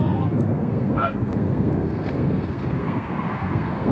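Shouted calls from a player at the line of scrimmage, one at the start and a short one about a second in, typical of the quarterback's cadence before the snap. They sit over a steady low rumble of wind on the camcorder microphone.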